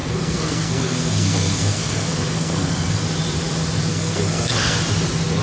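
Trumpf TruLaser 2030 3200-watt CO2 laser cutter running with a steady low hum and two stretches of high hissing as it cuts a metal plate. A single sharp click about four and a half seconds in.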